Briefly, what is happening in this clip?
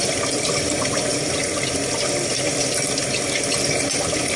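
Tap water running steadily into a pot of water as a hard-boiled egg is peeled under the stream, with small scattered clicks.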